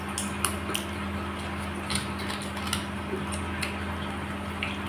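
Small scattered clicks and crunches of crab being eaten by hand: shell pieces handled and crab meat chewed, a few sharp ticks spread over several seconds, over a steady low hum.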